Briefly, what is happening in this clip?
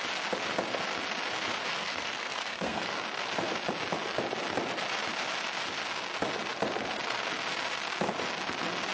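A 49-shot 30 mm fan cake of consumer fireworks firing non-stop with crackling crossette and mine effects.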